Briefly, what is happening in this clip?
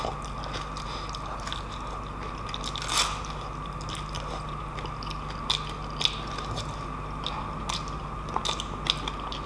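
Close-up chewing and crunching of crispy deep-fried pork knuckle.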